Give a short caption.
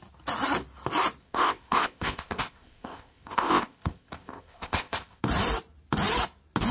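Hand file rasping back and forth across the cut rim of a small steel tomato paste can, deburring the edge left by a rotary-tool cutting wheel.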